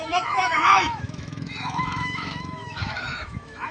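A rooster crowing: one long drawn-out call starting about a second in, after a man's voice at the start.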